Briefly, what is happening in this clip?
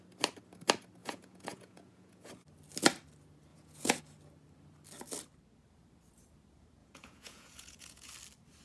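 Chef's knife chopping vegetables on a wooden-fibre cutting board.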